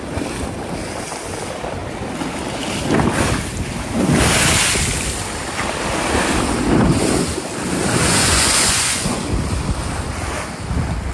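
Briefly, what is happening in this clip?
Choppy, wind-driven lake waves splashing and washing around a kayak, with wind rumbling on the microphone.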